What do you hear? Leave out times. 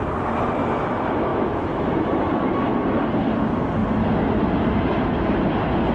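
Jet engine noise at an airport.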